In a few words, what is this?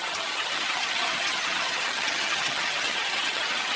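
crowd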